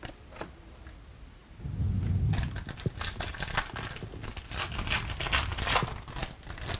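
Foil wrapper of a 2018 Panini Prizm football card pack crinkling and tearing as it is ripped open by hand, a dense crackle starting about two seconds in. A couple of faint clicks come before it.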